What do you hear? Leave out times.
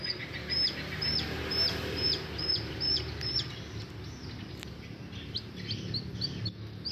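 A lone baby chick peeping without pause.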